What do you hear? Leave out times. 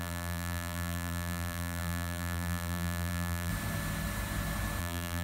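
Steady hum of kitchen machinery running, with an even hiss and a thin, steady high-pitched whine over it.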